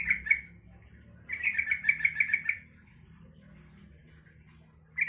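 Yellow-vented bulbul (trucukan) singing in three bursts of quick repeated notes. The longest burst comes about one and a half seconds in, and a short one comes near the end.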